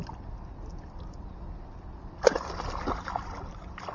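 A hooked fish splashing and thrashing at the surface beside a kayak: a sharp splash about two and a half seconds in, a few smaller ones after it, and another near the end, over a steady low rumble of wind and water on the microphone.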